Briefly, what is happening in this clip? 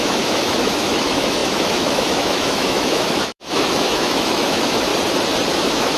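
Rushing water of a fast, shallow, rocky mountain stream, a steady rush with no pauses of its own.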